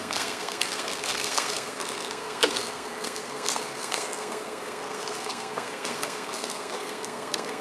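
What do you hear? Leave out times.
Scattered small clicks of a plastic hook and rubber bands against the pegs of a plastic loom, over a steady hiss and a faint steady hum.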